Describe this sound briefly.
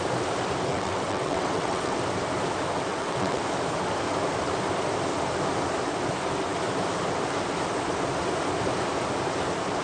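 Mountain stream rushing steadily, an even, unbroken wash of water noise.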